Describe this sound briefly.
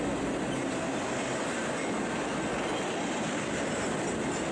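Double-stack intermodal freight train rolling past close by: a steady rumble and rattle of the well cars on the rails.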